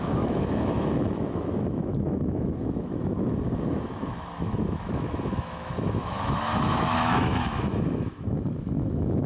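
Strong wind buffeting the microphone over the drone of a paramotor trike's propeller engine. About five and a half seconds in, the engine swells and drops in pitch as the trike passes close by.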